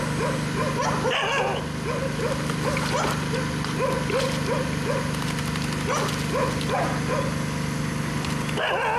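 Dog making a quick run of short, pitched calls, each rising then falling, two or three a second. Louder, longer calls come about a second in and again near the end, over a steady low hum.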